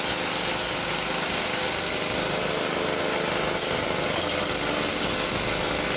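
Small petrol engine running steadily, powering the gold trommel's water supply. Two short sharp knocks come a little past the middle, as the shovel works the gravel.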